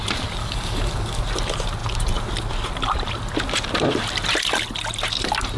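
Weimaraner puppies wading and eating in shallow water in a paddling pool. Water sloshes and trickles under their feet, with scattered clicks and clatters from the metal food dish, thickest about three-quarters of the way through.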